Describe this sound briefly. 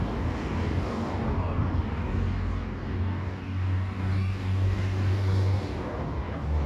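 Road traffic: vehicle engines running and passing, with a low engine hum that swells and fades several times. Mixed with it is the distant rumble of a jet airliner on approach.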